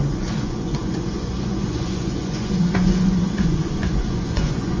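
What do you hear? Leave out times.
Sofrito, ham and tomato sauce sizzling in a pot over high heat, under a low steady hum.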